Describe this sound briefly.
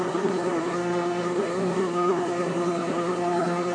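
A steady hum of several held tones that does not change.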